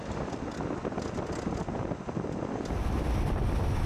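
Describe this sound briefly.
Ford Bronco driving fast over a dry lakebed, heard as heavy wind buffeting on the microphone over tyre and engine noise, changing abruptly at each cut.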